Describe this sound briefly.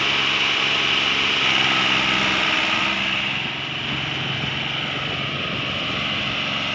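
Mahindra tractor's diesel engine running under load, hauling a loaded sugarcane trolley through mud.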